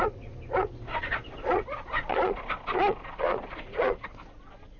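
Airedale terrier barking in a quick series of short barks, about two a second, stopping about four seconds in.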